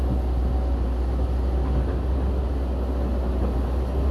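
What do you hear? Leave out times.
Heavy tracked earthmoving machine working, its diesel engine a steady low drone under a wavering whine.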